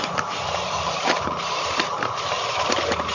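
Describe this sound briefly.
Small electric motors and gearboxes of a toy RC excavator and dump truck whirring steadily as the excavator's arm and the truck move, with scattered sharp clicks and ticks from the gears and the bucket working the dirt.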